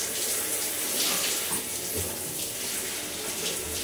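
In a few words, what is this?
drain pipe water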